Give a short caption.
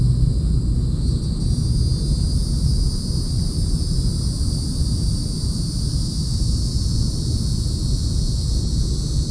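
Steady high-pitched drone of an insect chorus, over a low steady rumble.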